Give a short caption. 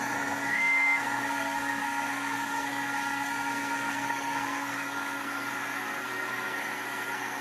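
CNC vertical milling machine with a Fanuc AC spindle motor, running and cutting metal with an end mill: a steady hum and whine.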